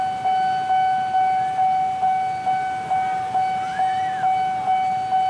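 Railway level-crossing warning bell ringing, struck a little over twice a second, each ring fading before the next: the signal of an approaching train.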